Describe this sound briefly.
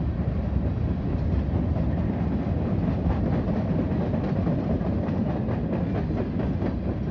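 Freight cars of a long manifest train rolling past on the rails: a steady rumble of steel wheels with rapid clicking over the rail joints.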